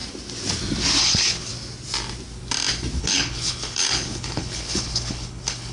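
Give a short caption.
Fabric rustling and scuffing as socks and shoes are pulled on by hand, in irregular bursts with a few sharper scrapes.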